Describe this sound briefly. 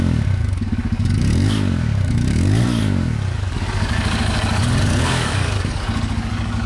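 Bajaj Pulsar N250's single-cylinder engine starting on the electric starter and idling with a bassy, woofer-like exhaust note.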